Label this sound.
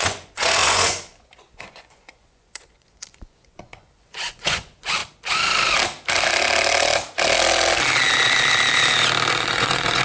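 impact driver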